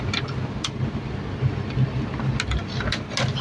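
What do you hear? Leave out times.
Metal fork clicking and scraping against a stainless-steel bowl while mashing sweet potato and flour together.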